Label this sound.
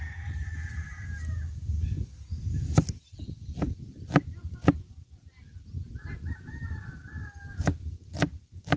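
rooster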